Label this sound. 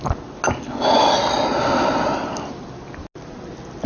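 gulping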